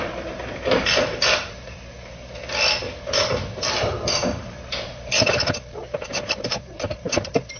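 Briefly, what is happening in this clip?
A hand ratchet clicking in quick runs, with clinks and scrapes of tools on metal, as a sway bar link nut on the front suspension is tightened.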